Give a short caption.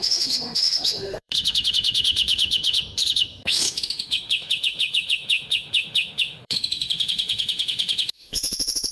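Songbird tutor recording for training cage birds.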